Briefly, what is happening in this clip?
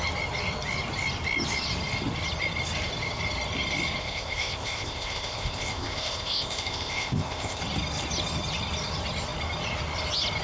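Six-week-old Thai Ridgeback puppies at play.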